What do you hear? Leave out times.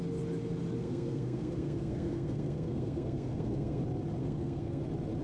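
Jet airliner's engines at take-off power and its wheels rumbling on the runway during the take-off roll, heard inside the cabin: a loud, steady rumble.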